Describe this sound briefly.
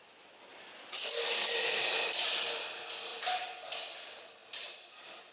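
Thin metal band of a kinetic sculpture scraping and slapping across a tiled floor.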